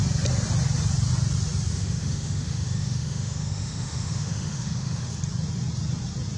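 A motor vehicle engine running steadily as a low rumble, with a steady high hiss above it.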